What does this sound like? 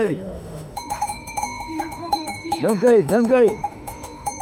Soundscapes > Urban
bells's seller sohia market
A man is selling bells at Sophia open air market. Voices, men and women voices, different little bells.